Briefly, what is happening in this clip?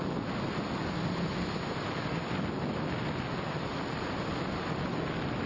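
Steady, loud wind noise: airflow rushing over a wing-mounted action camera's microphone on a tandem hang glider in flight.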